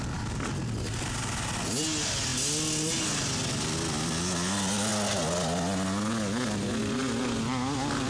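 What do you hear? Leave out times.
Enduro dirt-bike engines revving up and down.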